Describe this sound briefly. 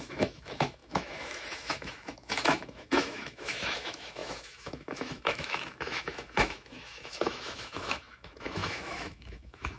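Scissors snipping and scraping through packing tape on a cardboard box, with tape tearing and cardboard rubbing.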